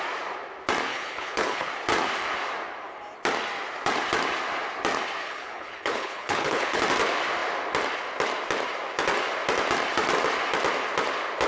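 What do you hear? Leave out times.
Aerial fireworks shells bursting.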